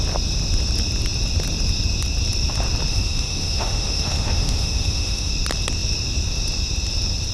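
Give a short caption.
A chorus of crickets, a steady high-pitched chirring.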